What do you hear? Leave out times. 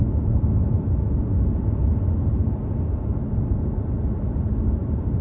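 Road noise inside a moving car's cabin: a steady low rumble of tyres and engine.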